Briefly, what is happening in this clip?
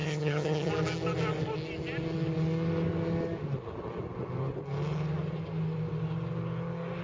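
Several race cars' engines revving hard on a gravel track, their pitch climbing and dropping with throttle and gear changes as they race.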